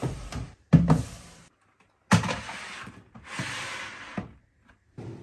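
Plastic pantry canisters and a clear plastic bin of cans being set down and slid on a shelf: a few sharp knocks and thuds, a scraping slide a little before the end, then one more light knock.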